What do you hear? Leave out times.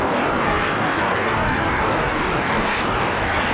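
Steady rush of wind and propeller noise picked up by the onboard camera of a Mini Talon RC plane in flight, its electric motor under way.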